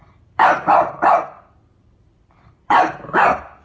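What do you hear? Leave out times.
A dog barking in short sharp barks, mostly two or three at a time, with brief pauses between the groups.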